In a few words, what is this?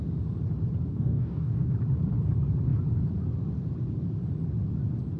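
rumble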